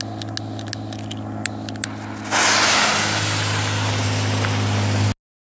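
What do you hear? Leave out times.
A lit firework sputters with a few sharp crackles.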